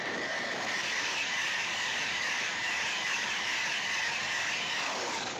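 East Coast express passenger train running through a station at speed: a loud rush of wheels on rail and air that swells as the coaches pass and dies away near the end.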